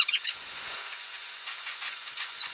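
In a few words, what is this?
finger on board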